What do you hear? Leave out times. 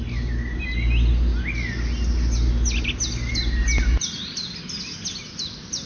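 Birds chirping and trilling in a faint background of birdsong.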